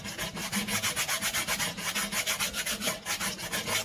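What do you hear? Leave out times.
Hand sanding the edge of a small thin wooden piece with sandpaper wrapped around a wooden block.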